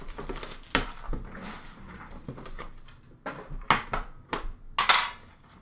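A metal Upper Deck Series Two card tin being handled and opened: a handful of sharp metallic clanks and knocks, the loudest near the end, with light rustling in between.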